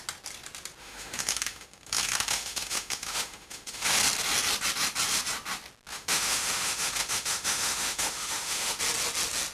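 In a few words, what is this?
adhesive tape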